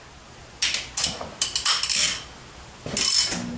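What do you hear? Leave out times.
Socket ratchet wrench clicking in several short spurts, with metal tool clinks.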